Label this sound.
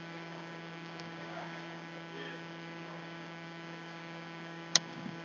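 phone handling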